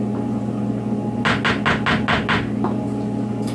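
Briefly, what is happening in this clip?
A spoon knocking against a plastic mixing bowl of potato salad in quick runs of taps.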